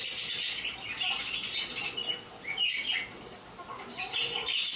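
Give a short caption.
Parrots screaming and squawking through computer speakers.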